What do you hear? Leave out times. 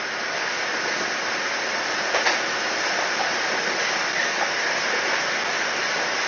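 Kotoden electric train running along the track, heard from the driver's cab.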